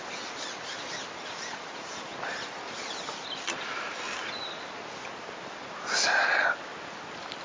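Carbon fishing pole being unshipped, with one sharp click about three and a half seconds in as the pole sections are pulled apart. A short noisy burst of about half a second follows near the end, over faint outdoor background.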